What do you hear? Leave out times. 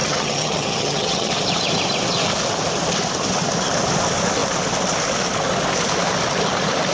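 Steady rush of a small stream spilling over a rock ledge in a little waterfall.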